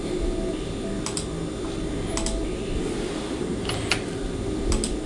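A handful of sparse computer keyboard and mouse clicks over a faint steady background hum.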